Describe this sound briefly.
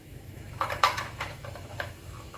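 Irregular knocks and clicks of PSD speaker cabinets and their metal rigging frames being handled and fitted together.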